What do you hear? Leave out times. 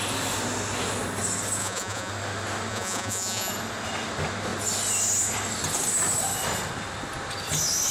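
Capstan lathe running and machining metal: a steady motor hum under irregular, harsh cutting noise, with high-pitched squeals coming and going as the tool works the part.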